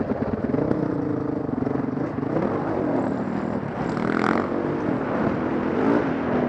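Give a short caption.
Dirt bike engine running under load on a rocky trail, its pitch rising and falling with the throttle, with rattling from the ride.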